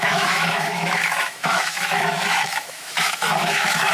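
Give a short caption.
Metal spatula scraping and clinking against a metal pot as sugar syrup is stirred, with the syrup sizzling and bubbling at the boil.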